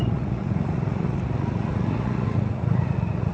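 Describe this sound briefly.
Motorcycle engine running steadily under way, with road and wind noise, heard from the rider's own bike.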